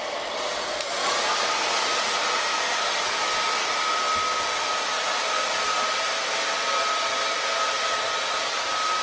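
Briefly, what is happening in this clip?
Hand-held hair dryer blowing steadily while drying a dog's wet coat.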